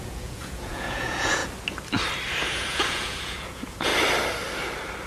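Two people kissing: breathing through the nose in three soft swells, with small clicks of the lips between.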